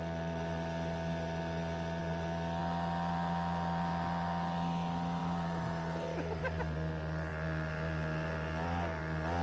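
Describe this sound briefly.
Hangkai 3.5 hp outboard motor running steadily under throttle, pushing an inflatable raft.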